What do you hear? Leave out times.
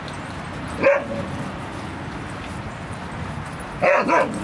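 A dog barking in play.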